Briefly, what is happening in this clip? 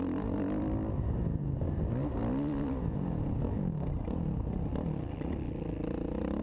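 Kawasaki KX450F's single-cylinder four-stroke engine revving up and dropping back again and again as the bike is ridden hard over a motocross track, heard close up from a camera on the bike.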